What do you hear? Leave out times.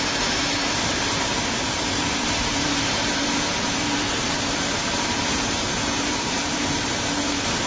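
Cutting torch of a Kaltenbach WBZ 1500 plate drilling and profiling machine cutting steel plate: a loud, steady hiss with a pulsing hum underneath.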